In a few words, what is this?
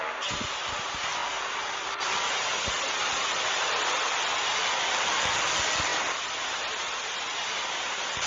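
hiss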